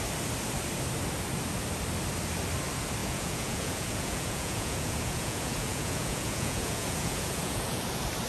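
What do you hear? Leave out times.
Steady rush of water pouring over the Rhine Falls, a broad river waterfall.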